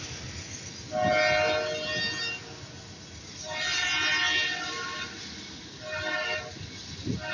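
CPKC freight locomotive's air horn sounding four blasts, long, long, short, long, the standard grade-crossing warning, over the rumble of loaded tank cars rolling past on the rails.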